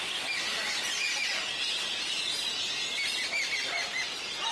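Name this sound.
whistling duck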